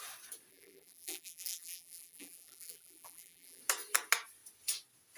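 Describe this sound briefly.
Hands handling bars of soap and their cardboard boxes: faint rubbing and light taps.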